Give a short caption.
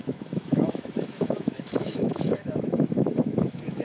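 Sailboat winch and sheet being worked by hand: irregular clicking and rattling, with three short high rushes.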